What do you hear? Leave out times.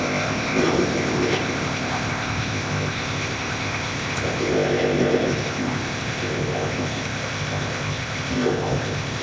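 A steady low hum of indoor room noise, with faint, indistinct voices now and then.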